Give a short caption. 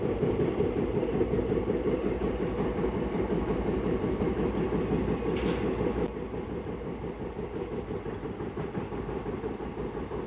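ICF passenger coach running along the track, heard from on board: a steady rumble of wheels on rail with the clickety-clack of rail joints.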